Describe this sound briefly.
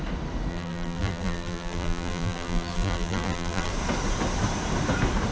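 R62A subway train on the NYC 1 line pulling into the station, its wheels rumbling and clicking over the rail joints.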